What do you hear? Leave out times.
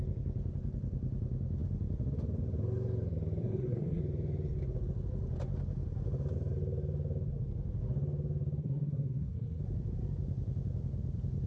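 Polaris RZR side-by-side's engine running at low revs, steady with slight changes in pitch.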